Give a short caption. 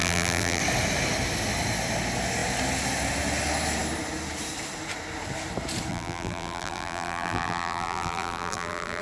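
Heavy lorries passing close by on the road, one after another: two long swells of diesel engine and tyre noise that rise and fade.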